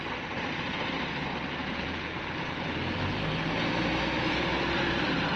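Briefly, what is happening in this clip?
Diesel engines of two ACE 12XW hydra cranes running under load during a lift.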